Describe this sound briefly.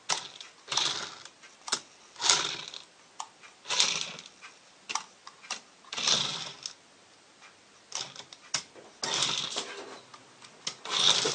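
Tiny electric drive motor and plastic gears of a 1:32-scale radio-controlled Ferrari 458 toy car whirring in short, irregular spurts as it is driven, with clicks in between.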